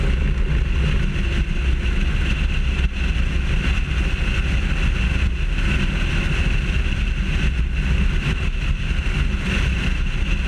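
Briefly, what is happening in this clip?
Holden VY Commodore with its Ecotec V6 running at racing speed, heard as a steady low rumble of engine, tyres and wind through a camera mounted low on the car.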